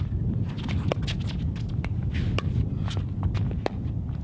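Pickleball rally at the net: paddles popping sharply against the plastic ball every half second or so, with sneakers scuffing on the hard court, over a steady low rumble.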